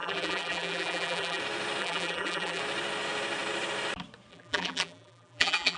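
Metal lathe spinning a steel part while emery cloth is held against it to polish it: a steady whir with several fixed tones under a rubbing hiss, which stops about three and a half seconds in. Then a few sharp clicks and knocks as the part is handled in the four-jaw chuck.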